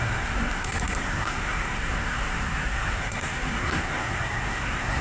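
A few sharp clicks from a computer mouse and keys: a quick cluster about a second in, a single click, then a pair and one more around three to four seconds in, over a steady low hum.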